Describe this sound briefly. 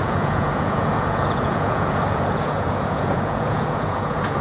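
Diesel engines of an HST's Class 43 power cars running steadily under power as the train draws away, a low drone that fades a little as it goes.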